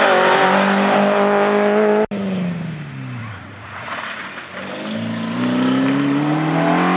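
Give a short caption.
Rally car engines revving hard as several cars, one after another, brake and accelerate through a corner, the engine pitch sweeping down and climbing again with each gear change.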